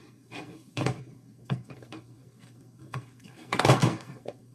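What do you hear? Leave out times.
Handling noises on a tabletop as a revolver is set down and a soft case is handled.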